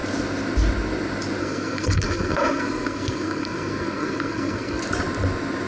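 Handling noises in a kitchen: a few scattered light knocks and clicks over a steady low room hum, loudest as a quick cluster about two seconds in.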